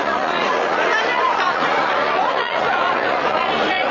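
Crowd chatter: many people talking at once, a steady hubbub of overlapping voices with no one voice standing out.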